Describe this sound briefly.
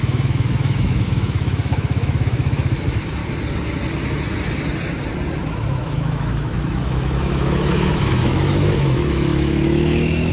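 Tractor engine running close by with a steady low throb.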